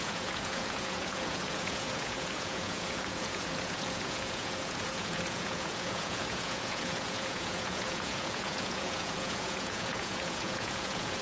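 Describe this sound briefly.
Steady rain falling, with scattered faint drop ticks and a faint steady tone held underneath.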